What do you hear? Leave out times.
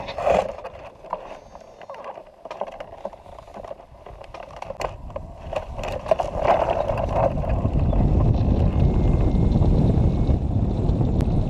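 Wind buffeting the microphone of a camera mounted on a hang glider in flight: a steady, loud, mostly low rush.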